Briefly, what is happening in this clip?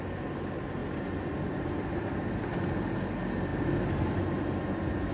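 JCB Fastrac tractor running under load, driving a front-mounted, direct-driven Major rotary mower that chews through a wet quadrant bale of wheat straw.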